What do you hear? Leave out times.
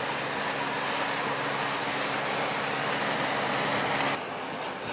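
Diesel engine of a work boat or barge running steadily, a low hum under a wide hiss that grows slightly louder.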